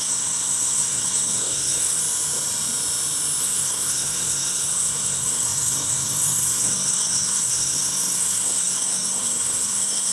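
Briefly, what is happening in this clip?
S169 folding quadcopter drone hovering in altitude hold.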